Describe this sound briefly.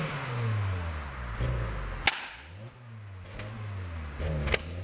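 Suzuki SJ413's 1.3-litre four-cylinder engine revved in quick blips over and over, its note climbing and dropping, heard at the tailpipe. A few sharp cracks come from the exhaust, four of them spread across the clip. The owner thinks the engine is running a bit rich.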